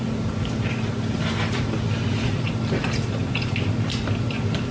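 Small clicks and crackles of cooked seafood shells being pulled apart by hand, with soft chewing, over a steady low hum.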